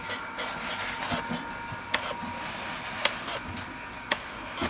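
Shredded paper bedding rustling and crackling as a puppy walks and noses through it, with a few scattered sharp clicks, over a faint steady hum.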